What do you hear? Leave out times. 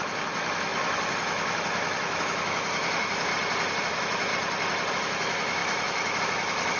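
Lincoln SA-250 welder-generator's diesel engine running.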